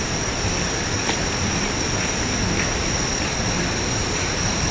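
Steady outdoor night background noise with a faint high-pitched steady tone and a few soft clicks.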